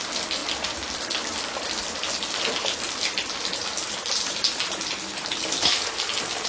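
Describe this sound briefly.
Steady rain with water dripping.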